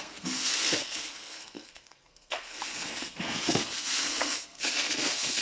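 Plastic wrapping crinkling and rustling as hands shift a boxed appliance inside it, in several bursts with a brief pause about two seconds in.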